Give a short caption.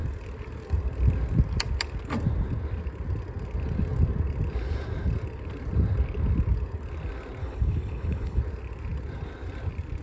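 Bicycle riding along an asphalt street.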